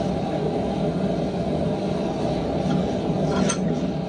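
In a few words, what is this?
metal tools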